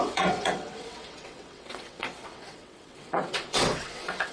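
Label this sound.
glassware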